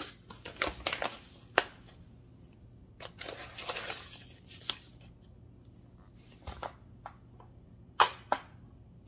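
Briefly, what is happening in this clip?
Spices being measured into a ceramic bowl: scattered clicks and clinks of spice-jar lids and measuring spoons against the bowl, with short scraping, rustling scoops and pours of dry spice between quiet gaps.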